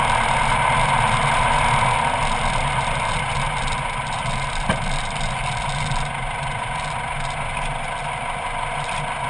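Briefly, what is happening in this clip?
Four-wheel-drive vehicle's engine and running noise as it drives slowly over a rough dirt track.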